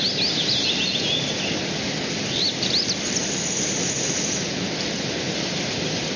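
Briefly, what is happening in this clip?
A stream flowing steadily.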